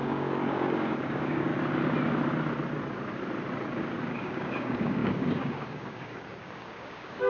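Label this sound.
airboat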